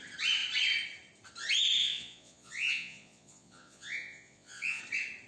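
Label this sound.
cockatiel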